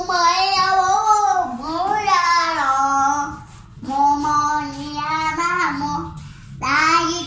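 A boy singing solo into a handheld microphone, with no instruments, in several held, gliding phrases broken by short pauses for breath.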